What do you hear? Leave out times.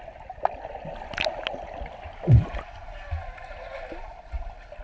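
Swimming-pool water heard underwater through a submerged camera: a steady muffled rushing and gurgling.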